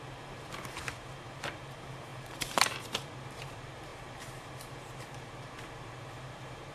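Steady low hum of room and electrical background noise, with a few short light clicks and taps, the loudest cluster about two and a half seconds in.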